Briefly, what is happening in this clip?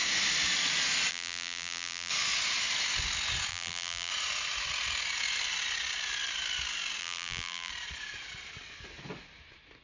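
Castle Creations 3800kv brushless motor and gear drivetrain of a 4x4 RC short-course truck, its wheels spinning free in the air to test whether the belted tyres balloon.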